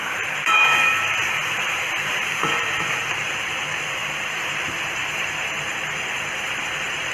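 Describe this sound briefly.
Chicken and onions sizzling steadily in a metal kadai.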